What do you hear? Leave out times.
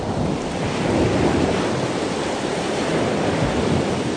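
Ocean surf breaking on a beach.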